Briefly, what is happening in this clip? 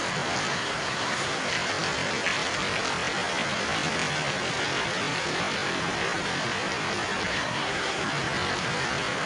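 Heavy rain falling steadily on concrete paving, road and garden foliage: an even hiss that keeps up without a break.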